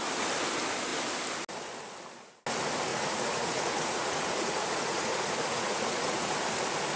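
Shallow stream running over rocks: a steady rush of water. It fades out about two seconds in, then cuts back in suddenly and stays steady.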